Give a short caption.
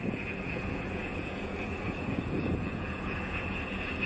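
Steady low engine drone of a large ship in a harbour.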